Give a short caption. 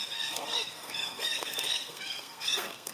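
A bird calling over and over.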